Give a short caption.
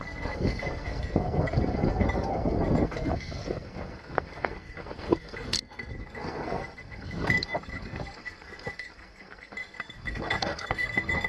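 Mountain bike rolling fast down a dirt singletrack, heard from a helmet camera: tyres crunching over dirt and loose stones, with the bike rattling and knocking over bumps.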